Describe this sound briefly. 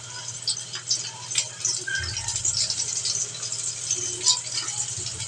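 Wet raw chicken pieces being handled and pressed into a plate of flour for dredging: soft, irregular sticky clicks and pats, over a steady low hum.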